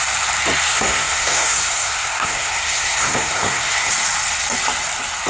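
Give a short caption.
Rohu fish curry sizzling in a wok, a steady hiss that slowly dies down after a little water has gone in, while a steel spoon stirs it, clicking and scraping against the pan now and then.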